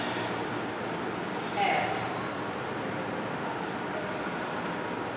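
Steady background noise with no rhythm, holding level throughout, and a short spoken syllable about one and a half seconds in.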